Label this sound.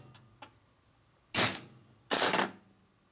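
hammer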